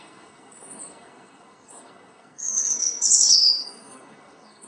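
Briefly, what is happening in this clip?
European robin singing.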